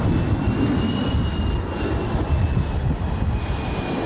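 Twin F404 turbofan engines of an F/A-18C Hornet running at taxi power close by: steady jet noise with a thin high whine riding above it.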